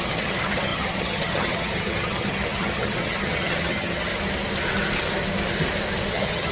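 Water spraying from a hose nozzle onto blanched pork rib pieces in a tilted stainless-steel kettle and pouring off the rim into a plastic colander, a steady rush of water. The ribs are being rinsed to wash off the cloudy scum from blanching. A steady low hum runs underneath.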